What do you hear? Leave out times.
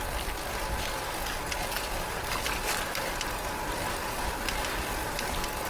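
Steady rumble and hiss of a road bike being ridden on pavement, with a scattering of light sharp clicks.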